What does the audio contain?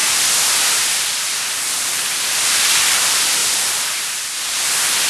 Sound of sand friction.
This is a mono seamless loop.